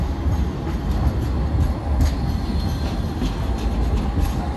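Sydney light rail tram (Alstom Citadis) rolling past at close range: a steady low rumble from its running gear, with a few faint clicks and rattles.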